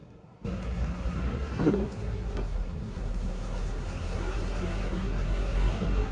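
Steady low rumble of a motor vehicle engine running nearby, with a single knock about two seconds in.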